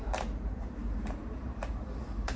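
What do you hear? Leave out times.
A small screwdriver tip and metal tweezers clicking and scraping against the plastic bottom case of a Lenovo Ideapad S340 laptop while picking at a stuck part: about half a dozen sharp, irregular clicks over a low steady hum.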